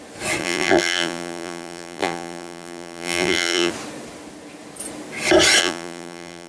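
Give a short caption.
Kitchen knife slicing cherry tomatoes into quarters on a wooden cutting board: a series of about nine short, separate cuts, each a brief rasp through the fruit, several opening or ending with a sharp tap of the blade on the wood.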